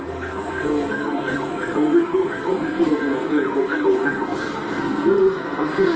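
A siren yelping: a wailing tone that sweeps up and down about three times a second.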